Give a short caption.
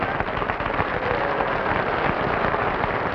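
Live studio audience laughing and clapping.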